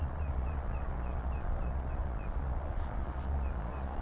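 A small bird calling with a quick series of short, high, down-slurred chirps, about four a second, stopping after about two and a half seconds and giving two more near the end, over a steady low rumble.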